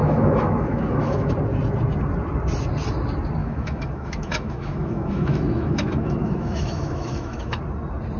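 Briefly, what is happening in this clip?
Steady low background rumble, with a few faint light clicks scattered through it.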